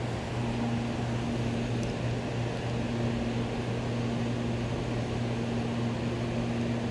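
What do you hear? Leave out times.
Steady rush of water pouring through a dam's open floodgates, with a steady low hum underneath.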